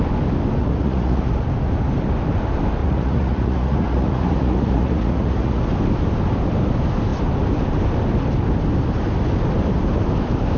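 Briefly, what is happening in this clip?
A car driving steadily on a paved road: a low, even rush of tyre and wind noise.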